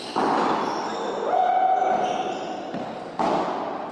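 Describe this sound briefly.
Padel ball being struck by rackets and bouncing on the court, several sharp knocks that ring on in a reverberant indoor hall, with spectators' voices behind.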